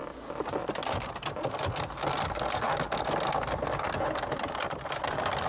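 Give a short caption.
Plastic trim bezel around a MINI F56's centre display being pulled off its housing by hand: a dense, irregular run of plastic creaks, clicks and cracks as the bezel flexes and its clips let go.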